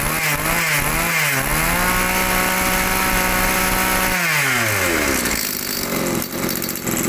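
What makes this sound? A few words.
brush cutter engine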